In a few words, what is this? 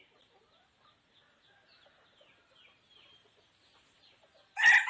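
rooster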